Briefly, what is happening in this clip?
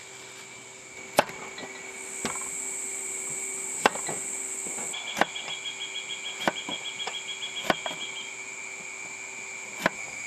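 A steady evening chorus of insects and frogs, many unbroken buzzing tones at several pitches, under scattered sharp clicks and knocks of camp cooking.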